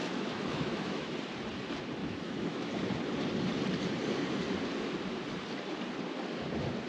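Sea surf washing on the shore, a steady rush that swells a little midway, with light wind.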